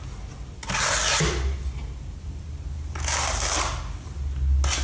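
A 12-inch taping knife scraping against a pan of joint compound: three rasping strokes, about a second in, around three seconds in, and a short one near the end.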